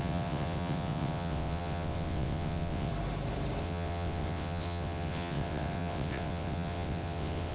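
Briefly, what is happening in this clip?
MAZ-203 city bus heard from inside the passenger cabin while driving: a steady engine and drivetrain hum with road noise.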